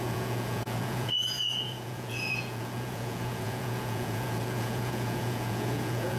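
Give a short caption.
Outdoor sideline ambience at a football field.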